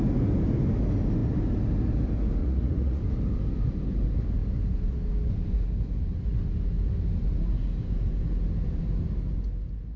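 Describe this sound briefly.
Jet airliner cabin noise during the landing rollout: a steady, loud, low rumble of engines and wheels on the runway.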